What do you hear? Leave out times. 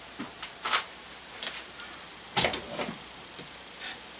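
Scattered light clicks and taps of small parts and tools being handled around a radio chassis on a workbench.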